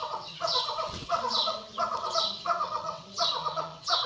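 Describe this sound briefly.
Partridge of the chukar kind calling: two long bouts of fast rhythmic clucking notes.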